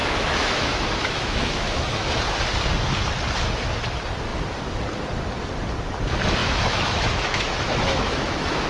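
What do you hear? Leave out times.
Ocean surf washing and breaking on a sandy beach, a steady rush of foaming water, with wind rumbling on the microphone.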